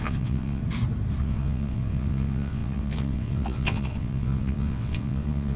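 Scattered light clicks and taps of tiny metal screws and a small hex key being handled and set down on the bench, a dozen or so irregular ticks over a steady low hum.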